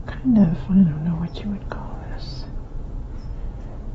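Soft, whispery woman's voice murmuring briefly about half a second to one and a half seconds in, with a few faint clicks as a nail-polish brush is wiped against the glass bottle neck.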